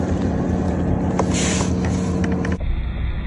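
Wind rumbling on the microphone and water noise around a fishing kayak, with a steady low hum under it; the sound changes abruptly about two and a half seconds in.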